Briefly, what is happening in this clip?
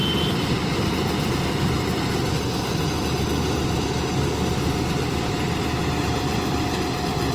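Combine harvester running steadily as it cuts and threshes rice: a steady diesel engine drone with a thin whining tone from the machinery.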